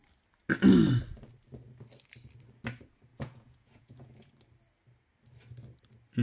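Hands handling a Hot Toys DX12 Batman figure, pressing its plastic armor pieces into place: faint small clicks and rubbing. A short vocal sound comes about a second in, and a voice starts again right at the end.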